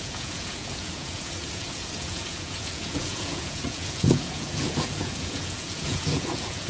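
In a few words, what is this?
frying food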